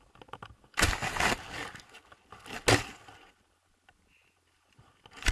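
Knocks and rustling on an action camera's microphone as it ends up down in tall grass and weeds: three loud bursts, a longer one about a second in, a short one near three seconds and a sharp knock near the end.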